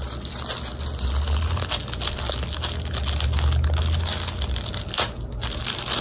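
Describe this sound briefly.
Packaging crinkling and tearing as it is handled and pulled apart during an unboxing.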